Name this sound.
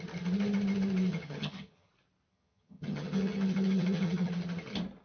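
sewing machine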